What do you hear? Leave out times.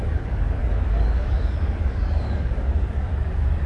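Outdoor ambience: a steady low rumble with a few short high bird chirps.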